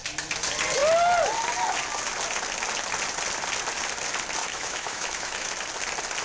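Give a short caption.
Audience applauding steadily.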